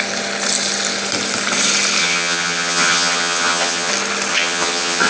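Diced potato cubes deep-frying in hot oil in a stainless steel pan: a steady sizzle. A few sharp clicks come through it, several of them near the end.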